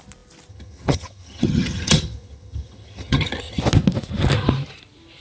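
Handling noise from a handheld phone camera: a sharp knock about half a second in, then rustling and a run of bumps and scrapes as it is moved about and covered.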